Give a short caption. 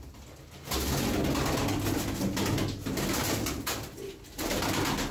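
Pigeons flapping their wings in three flurries as they are grabbed in the pen, with cooing underneath.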